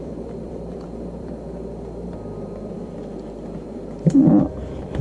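Steady background hum and hiss of room noise. Near the end comes a brief wordless vocal sound and two light taps as a sticker book is picked up and handled.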